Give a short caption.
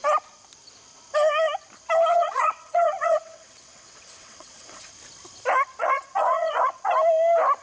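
Beagles baying on a rabbit's trail.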